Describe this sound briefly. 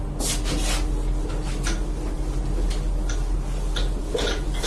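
Whiteboard duster rubbing marker writing off a whiteboard in short, quick scrubbing strokes.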